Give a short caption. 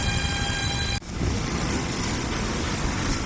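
Outdoor street ambience of traffic and background voices, in several short segments that change abruptly.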